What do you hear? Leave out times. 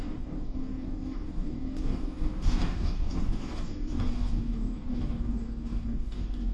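Diesel engine and drivetrain of an Alexander Dennis Trident Enviro400 double-decker bus heard from inside as it drives: a steady low rumble with an engine tone that shifts in pitch, and occasional knocks and rattles.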